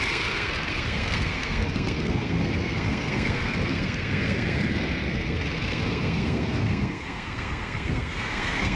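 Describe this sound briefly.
Wind buffeting the microphone over small waves washing onto a pebble beach, with faint voices in the background.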